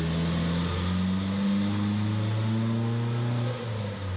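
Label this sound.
car engine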